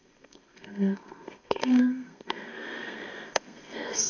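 Soft whispering voice between phrases: two brief murmured sounds about one and two seconds in, with a few faint clicks.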